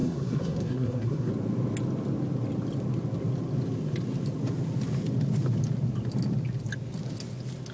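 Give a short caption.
Car driving, with engine and road noise heard from inside the cabin.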